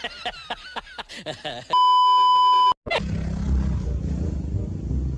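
A loud, steady 1 kHz censor beep lasting about a second, coming after a quick run of rising and falling vocal sounds. It cuts off sharply and gives way to a steady low rumble.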